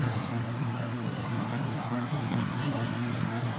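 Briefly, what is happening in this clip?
Steady beach ambience: an even, low rumble of wind on the microphone and small waves on the sand, with no distinct events.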